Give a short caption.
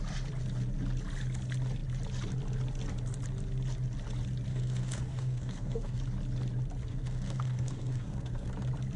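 A fishing boat's engine running steadily with a constant low hum.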